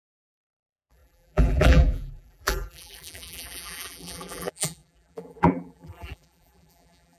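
A heavy thump, then water poured from an electric kettle into a mug for about two seconds, ending in a sharp click. Shortly after comes a short knock of a glass set down on a table.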